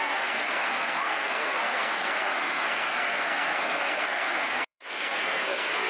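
Steady rush of water from a waterfall and cascading stream pouring over rocks into a pool. The sound drops out for a moment about four and a half seconds in, then the same rushing resumes.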